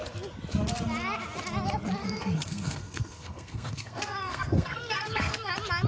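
People's voices: a lower voice in the first half, then high, wavering calls in the second half, typical of a small child vocalising. A single sharp thump about four and a half seconds in is the loudest sound.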